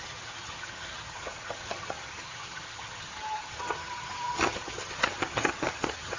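Chicken and masala paste sizzling steadily in a kadai as it is fried down with spices, with a quick run of sharp utensil clinks against the pan about four and a half to five and a half seconds in.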